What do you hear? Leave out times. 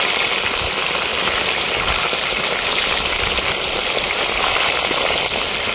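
Masala-coated fish pieces deep-frying in hot oil in an earthen pot: a steady, dense sizzle of bubbling oil.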